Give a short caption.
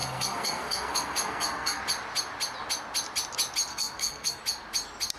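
Cicada singing in the trees.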